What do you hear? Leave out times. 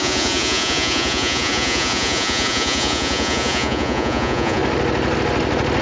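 Homemade circular saw table driven by a stationary diesel engine, ripping trembesi (rain tree) wood.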